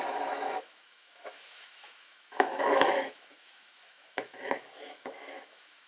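Embroidery thread being drawn through cloth stretched taut in a wooden embroidery hoop: a long rasping pull at the start and another about two and a half seconds in, then a few short sharp ticks and brief tugs as the needle pierces the fabric and the thread is snugged.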